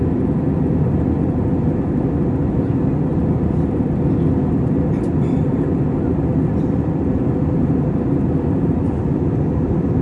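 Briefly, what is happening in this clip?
Steady cabin noise inside an Airbus A321-231 in flight: an unbroken low rumble of its IAE V2500 engines and rushing airflow, with a faint steady hum.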